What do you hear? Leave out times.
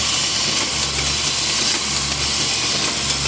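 F.L. Smithe AF automatic clasp envelope machine running at speed: a dense, loud mechanical clatter from its feeding and folding mechanisms, over a steady, regular low pulse.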